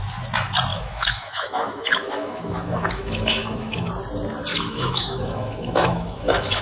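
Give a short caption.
Several people eating chicken biryani with their hands: close-up chewing and mouth sounds, with many small irregular clicks and smacks.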